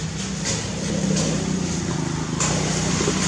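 A motor engine running steadily: a low hum under a broad rushing noise, a little louder from about half a second in.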